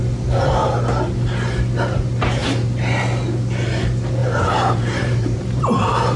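A man breathing hard and gasping between burpee reps, deep breaths in and out about every two seconds. There is one sharp click midway and a short falling grunt near the end.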